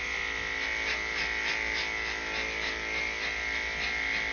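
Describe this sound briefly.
Electric dog grooming clippers with a #5 blade running steadily through a dog's coat: a constant electric hum.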